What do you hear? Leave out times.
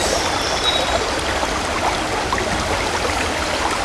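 Water of a small stream running steadily, an even rushing and babbling.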